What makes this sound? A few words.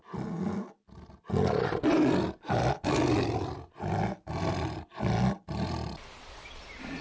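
tiger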